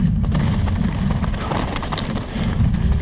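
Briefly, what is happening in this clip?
Chainless downhill mountain bike descending a rough dirt and gravel track at speed, heard from a camera on the bike: a steady, loud low rumble of wind and tyre noise with a constant clatter of stones, frame and suspension rattles.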